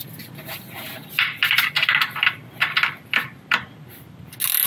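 Hand ratchet clicking in short irregular runs as the new oil drain plug with its crush washer is tightened, followed by a brief louder burst of noise near the end.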